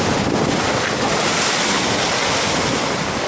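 Rough sea surf breaking and washing against a stone harbour wall, swelling loudest about one and a half seconds in, with gusts of wind rumbling on the microphone.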